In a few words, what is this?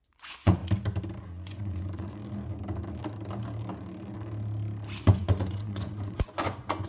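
spinning top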